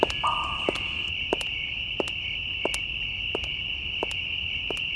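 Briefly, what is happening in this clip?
Night insect chorus: a steady, high cricket trill.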